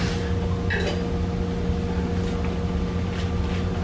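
Steady low hum with a few faint, short ticks about a second apart.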